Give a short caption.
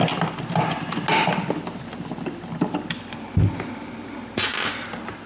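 Scattered small clicks and taps from hand-fitting a plastic outlet wall plate and its screws.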